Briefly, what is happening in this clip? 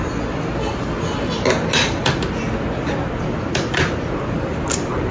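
Small makeup items and cases being handled and set down: short clicks and clatters in several clusters.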